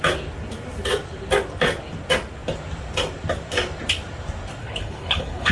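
Kitchen knife clicking and tapping against a wet wooden cutting board while cleaning raw squid, in short, uneven strokes about three a second.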